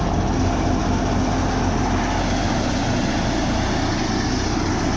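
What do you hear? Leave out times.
Tractor-driven paddy thresher running steadily under load while paddy is threshed, a continuous machine drone.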